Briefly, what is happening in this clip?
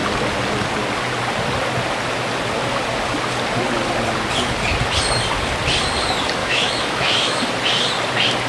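Woodland ambience.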